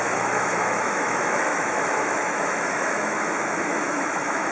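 Canal water churning and rushing in a motor boat's wake, a steady wash, with a faint low engine hum underneath.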